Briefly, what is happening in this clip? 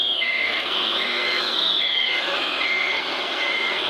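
Simulated diesel engine sound from the sound modules of large-scale RC construction models, running and revving up and down.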